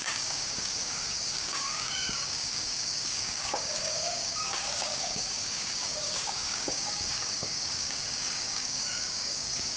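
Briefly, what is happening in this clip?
Hands mixing marinated chicken pieces in a stainless steel bowl, giving scattered soft clicks and taps. Behind them is a steady high chirring of crickets and occasional short chirps.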